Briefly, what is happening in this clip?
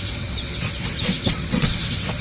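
Kitchen knife slicing raw chicken breast on a wooden cutting board.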